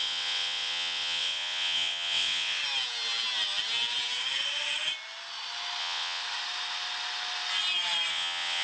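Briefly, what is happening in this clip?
Angle grinder with a cutting disc cutting through birch poles: the motor's whine sags in pitch each time the disc bites into the wood and climbs back as it frees.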